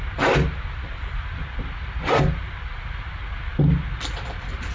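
Plastic shrink-wrap on a trading-card box being slit with a folding knife and pulled away: four short scraping rips, the third with a sharper knock.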